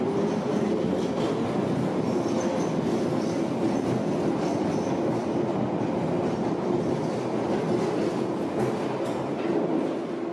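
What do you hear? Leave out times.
London Underground 1973 Stock Piccadilly line train pulling out of the platform.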